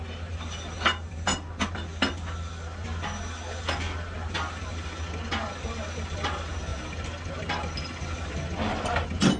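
Old belt-driven workshop lathe with a steady low hum, and scattered metallic clicks and knocks.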